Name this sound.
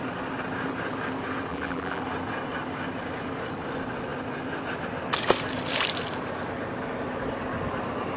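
fish splash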